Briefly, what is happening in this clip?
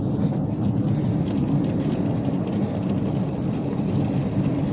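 Miniature railway train running along the track, a steady low rumble of wheels and carriages heard from aboard.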